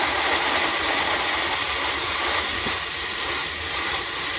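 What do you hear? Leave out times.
Water gurgling and trickling in the test tub around a vintage outboard's lower unit, a steady wash that slowly fades.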